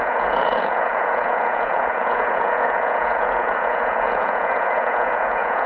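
Steady radio static hiss from a Bendix King KR-86 ADF receiver tuned to 360 kHz, played through a speaker.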